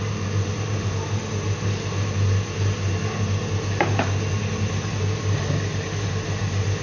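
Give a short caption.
Steady low mechanical hum.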